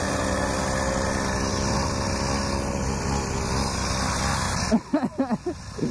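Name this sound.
motorcycle engine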